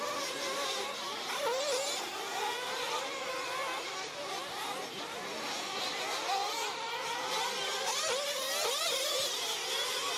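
Several 1/8-scale nitro RC truggies racing at once, their small nitro engines whining in overlapping tones that rise and fall in pitch as they accelerate and back off around the track.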